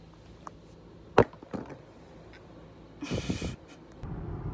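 A woman's wordless sounds of exasperation: a sharp short vocal sound about one and a half seconds in, then a loud breathy exhale like a sigh or groan about three seconds in. Near the end a steady low rumble of road noise inside a moving car begins.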